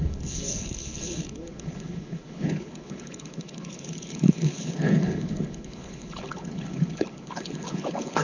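A hooked trout splashing at the surface as it is reeled in, with a few short louder splashes and the fast ticking of the fishing reel. Reed stems rustle and brush close by.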